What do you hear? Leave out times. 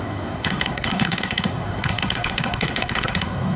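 Akko Lavender Purple tactile switches with keycaps in a Keychron Q1 board, pressed and released rapidly in about eight quick runs of clacks, comparing an unlubed switch against a lubed one.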